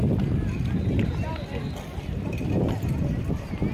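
Voices of people strolling past, chattering over a steady low rumble.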